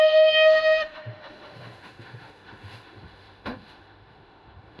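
Steam locomotive whistle: one steady, single-note blast that cuts off about a second in, its echo trailing briefly. Then a quieter rumble of the train running, with a single sharp knock midway.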